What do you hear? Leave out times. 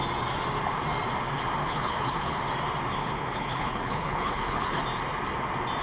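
Steady road and engine noise inside a car's cabin while driving in traffic.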